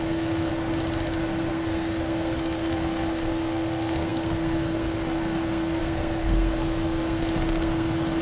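A faint steady hum at one unchanging pitch over low background hiss.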